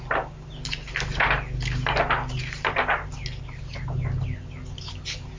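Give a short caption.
Pages of a paper cross-stitch pattern book being turned and handled: a quick run of rustles and flips, over a steady low hum.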